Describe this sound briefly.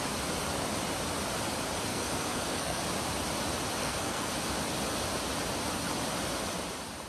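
Panther Creek, a fast mountain creek, rushing over rocks in a steady whitewater rush.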